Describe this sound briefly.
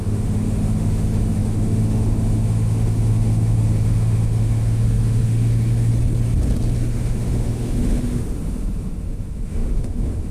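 Marcopolo Senior Midi bus on the move, heard from inside the cabin: the diesel engine and road noise make a loud low rumble.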